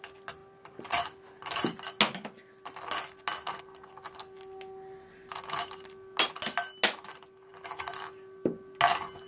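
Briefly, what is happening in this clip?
Cockatoo rummaging with its beak through toys in a stainless steel cup: toys clinking and knocking against the metal in irregular clusters of sharp clatters, with a couple of short pauses.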